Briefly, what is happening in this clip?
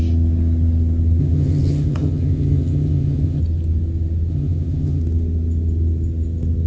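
A steady low hum with fainter held tones above it that swell and fade.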